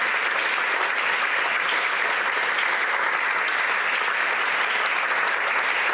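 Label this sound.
audience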